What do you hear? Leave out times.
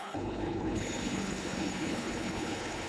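Electric bench grinder running with a steel axe head pressed against its spinning polishing wheel: a steady motor hum with rough friction noise from the buffing.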